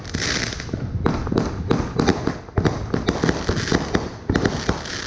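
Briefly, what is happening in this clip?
A 350-gram, 30-shot firework cake firing.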